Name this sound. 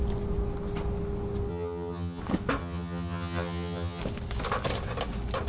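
footsteps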